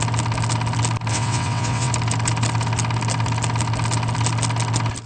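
Film projector running: a rapid, even clatter of the film advancing over a steady motor hum and whine, stopping shortly before the end.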